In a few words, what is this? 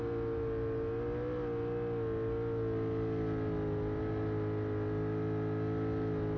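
boat engine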